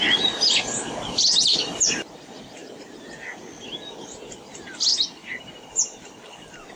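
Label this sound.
bird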